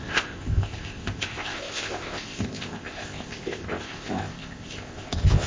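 Cooked mud crab being broken apart by hand: scattered sharp cracks and clicks of shell over rustling handling noise.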